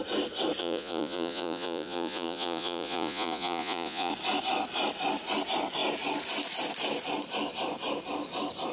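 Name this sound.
model train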